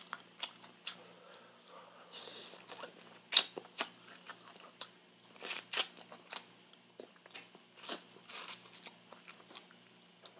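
Close-miked eating of Jollibee crispy fried chicken, held in the hands: bites and chewing, with a handful of sharp crunches scattered through, the loudest around the middle.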